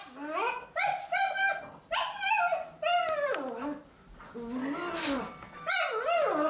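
Dogs barking and whining excitedly: a rapid string of short calls, several sliding down in pitch, with a couple of sharp yelps near the end.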